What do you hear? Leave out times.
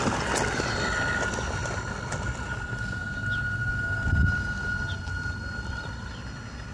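Electric motor of a Kyosho Sandmaster RC buggy whining, rising and falling in pitch as the throttle is worked. Its tyres grind over gravel and concrete.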